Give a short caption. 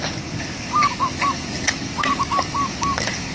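A kitchen knife knocking sharply on a wooden chopping block, about five separate strikes as food is cut. A bird calls behind it in three short runs of quick repeated notes.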